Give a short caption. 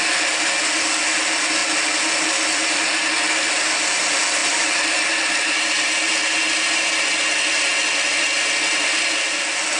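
Milling machine spindle running with a drill bit cutting into a metal block, a steady whir with a loud hissing cutting noise.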